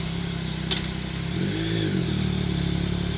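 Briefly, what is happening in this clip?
Yamaha MT-09's three-cylinder engine idling steadily.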